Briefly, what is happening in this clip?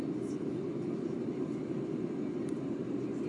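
Steady cabin noise of an Airbus A320-family jet airliner during its descent to land: an even rumble of engines and rushing air heard from a seat beside the wing.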